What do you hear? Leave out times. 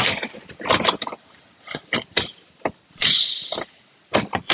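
Plastic engine-bay cover panels being pressed and snapped into place on their push pins: a series of sharp plastic clicks and knocks with some scraping.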